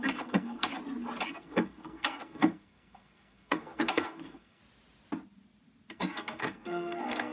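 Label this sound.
sewing machine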